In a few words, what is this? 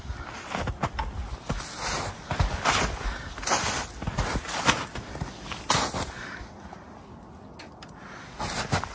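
footsteps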